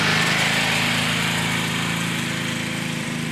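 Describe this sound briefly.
A large field of mountain bikes riding past at a race's mass start: tyre noise and riders' voices over a steady low hum.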